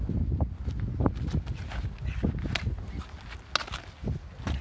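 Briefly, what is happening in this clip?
Padded practice swords knocking against each other and a round shield in sparring: sharp, irregular knocks scattered throughout, with footsteps scuffing on dry ground over a constant low rumble.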